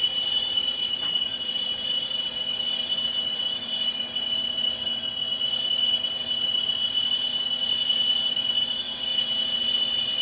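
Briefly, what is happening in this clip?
Holz-Her Dynestic 7532 CNC router running with a steady machine hum.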